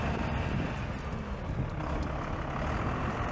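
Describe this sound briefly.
International DT466 inline-six turbo diesel of a dump truck running steadily while its hydraulic hoist raises the dump bed.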